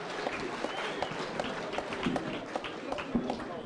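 Audience applauding: many hands clapping at once in a steady run of claps.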